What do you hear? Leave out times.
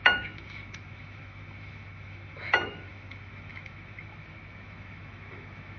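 Sharp metallic clinks of brake parts being handled as a new caliper is fitted with its banjo bolt and copper crush washers.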